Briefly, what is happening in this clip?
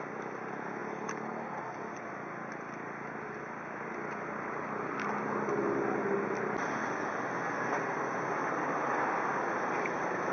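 Road traffic passing close by: cars and motorcycles going by one after another, each swelling up and fading away over a steady road noise.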